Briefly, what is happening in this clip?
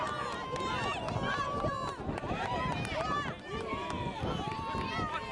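Many voices shouting and calling over each other, players on the pitch and spectators on the sideline, with the patter of running footsteps on grass.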